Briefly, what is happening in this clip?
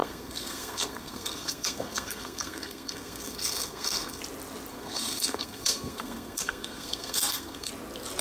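Close-up biting and chewing of corn on the cob coated in sauce: irregular crisp crunches as kernels are bitten off the cob, with wet mouth sounds between them.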